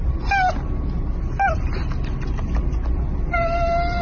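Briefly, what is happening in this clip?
Asian small-clawed otter squeaking to beg for food held out by hand: five high calls, the short ones dropping in pitch.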